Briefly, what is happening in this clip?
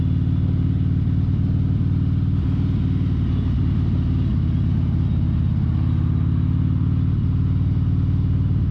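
Harley-Davidson V-twin motorcycle engine running steadily at low speed while riding.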